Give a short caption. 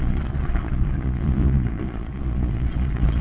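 Wind rushing over a helmet camera's microphone, mixed with a downhill mountain bike's tyres rolling fast over loose gravel and rock.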